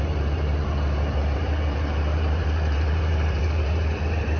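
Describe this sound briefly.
D19E diesel-electric locomotive pulling a train slowly past.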